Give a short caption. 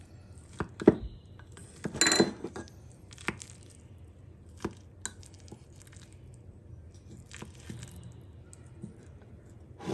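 A glazed ceramic mug and its lid knocking and clinking as they are handled and set down.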